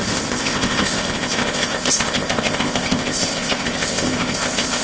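Pork belly and peppers on a rotisserie over hot charcoal, sizzling and crackling with a steady hiss and many small ticks.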